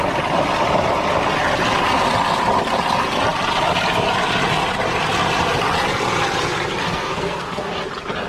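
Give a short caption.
A motor engine running steadily.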